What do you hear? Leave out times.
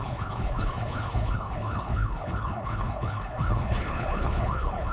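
Emergency vehicle siren in a fast yelp.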